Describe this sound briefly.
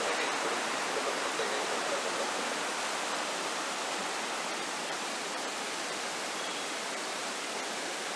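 Steady rush of a stream cascading over sloping rock slabs below a waterfall.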